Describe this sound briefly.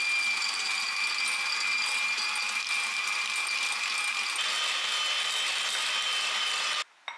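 A small electric motor running with a steady high whine over a noisy whir.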